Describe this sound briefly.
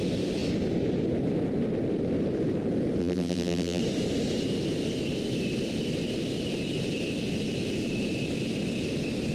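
Car driving at expressway speed: steady wind rush and tyre road noise.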